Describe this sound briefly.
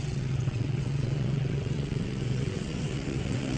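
A motor vehicle's engine running steadily, a low even drone.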